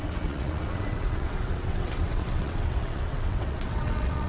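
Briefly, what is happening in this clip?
Steady low outdoor background rumble, with a few faint clicks scattered through it.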